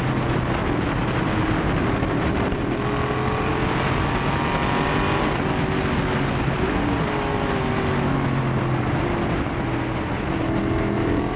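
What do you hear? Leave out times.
1968 Corvette race car's V8 engine at racing speed, heard from the cockpit, over steady wind rush. The revs climb repeatedly and fall back at gear changes and lifts.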